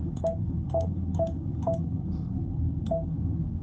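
Touchscreen key beeps from a Brother Luminaire sewing and embroidery machine: five short, identical beeps, four in quick succession and one more about three seconds in, each marking a tap on the rotate button.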